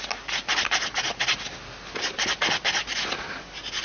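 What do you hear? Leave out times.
Hand nail file rasping back and forth in quick strokes across a gel-coated fingernail, smoothing the whole surface.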